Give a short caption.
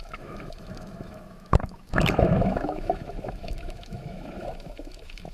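Water sloshing and gurgling around a camera held underwater, with low surges early on.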